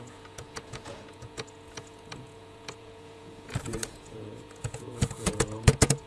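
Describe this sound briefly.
Computer keyboard typing in bursts of rapid keystrokes with short pauses between, over a faint steady hum.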